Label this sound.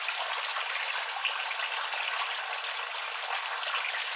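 applause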